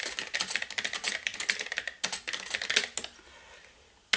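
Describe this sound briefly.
Typing on the keyboard of an Epson HX-20 portable computer: quick runs of key clicks in three spells with short pauses between them.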